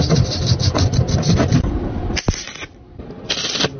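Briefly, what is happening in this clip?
Metal-fabrication work on steel: scraping and brushing strokes on fresh welds.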